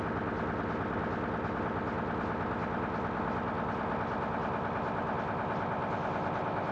37 / Caterpilar / Toulouse - France
EREsecondERE/cortex- Mere/Dans la zone de lHippocampe_TTM2LMR-reflect_installation 2010
1 August 2010